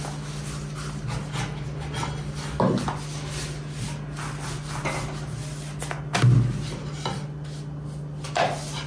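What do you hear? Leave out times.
Dough wrapped around a long thin wooden rolling pin being rolled back and forth and pressed out on a floured table: a soft, continuous rubbing with a few sharp thumps.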